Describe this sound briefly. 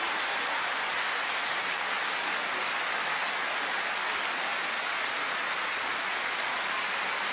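A steady, even hiss like heavy rain, with no pitch or rhythm.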